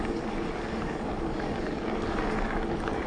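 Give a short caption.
A vehicle engine running steadily, with a rushing noise over it.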